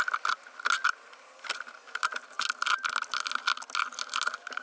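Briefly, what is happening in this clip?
Hand-work clicks, rattles and scrapes of electrical hardware: cable, duplex outlets and a plastic wall box being handled and fitted, and a wall plate set in place.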